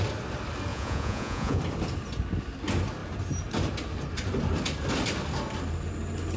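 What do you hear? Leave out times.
Automated side-loader garbage truck emptying a wheeled trash bin.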